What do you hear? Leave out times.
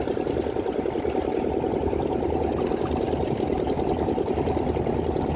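A steady mechanical drone with a low hum, like a running motor, with a few faint clicks.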